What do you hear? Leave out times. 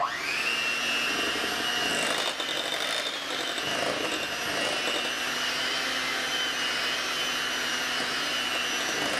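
Electric hand mixer beating cream cheese frosting in a glass bowl.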